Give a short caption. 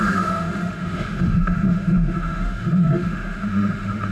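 Steady hull and water noise of a small trimaran sailing: water rushing and slapping along the hull, carried loudly through the boat-mounted camera, with some wind.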